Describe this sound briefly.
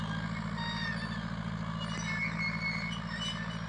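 Crawler tractor engine running steadily as it pulls a disc harrow across a field, fading gradually as it moves away.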